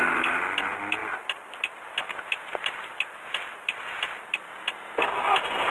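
Turn-signal indicator ticking steadily inside the cabin of a Subaru Crossover 7, about three clicks a second, over a low background of the car's running noise, which rises about five seconds in.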